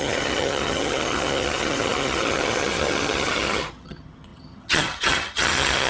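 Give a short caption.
Handheld propane torch burning with a steady hiss, its flame on an aluminum gimbal housing to expand the metal and break the corrosion bond on a stuck bolt.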